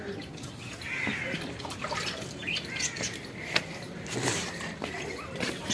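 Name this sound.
bird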